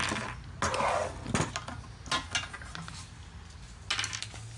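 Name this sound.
handling noise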